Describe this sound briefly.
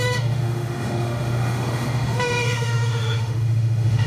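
Railway locomotive horn sounding in long held blasts.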